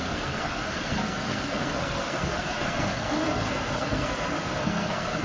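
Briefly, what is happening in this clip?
Steady rushing of a creek's flowing water, an even hiss and rumble with no breaks.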